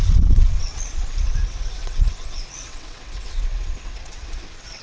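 Low gusting rumble of wind on the microphone, strongest in the first second, with a few short high bird chirps.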